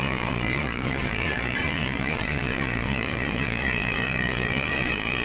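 Freight train's flatcars, loaded with army trucks, rolling past: a steady rumble of wheels on rail with a high, steady squeal-like tone over it.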